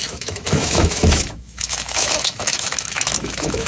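Plastic packaging crinkling and rustling as it is handled, with scattered sharp crackles and a louder cluster about a second in.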